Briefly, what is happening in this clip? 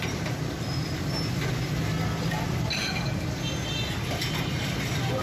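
Steady din of a busy street, a constant traffic rumble, with short metallic clinks of steel buckets and cups and faint voices.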